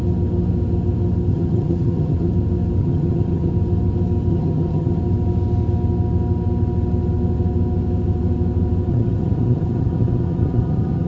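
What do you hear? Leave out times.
Diesel regional train heard from inside while running.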